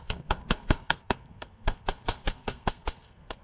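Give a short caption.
Hand hammer forging a red-hot piece of old file steel on an anvil.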